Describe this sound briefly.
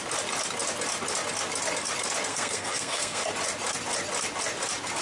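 Pin-lever escapement of a 1906 Western Clock Company alarm clock ticking rapidly and evenly as the movement runs. Light metal clicks from parts and tweezers being handled.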